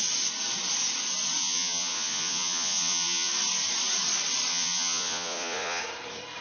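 Compressed air hissing steadily from an air hose at a large tractor tire, the tire being inflated. The high hiss drops away about five seconds in.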